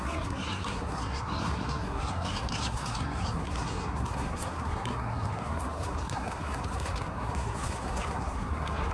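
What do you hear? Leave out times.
River water lapping against the bank in many small splashes, over a steady low rumble of traffic crossing a road bridge.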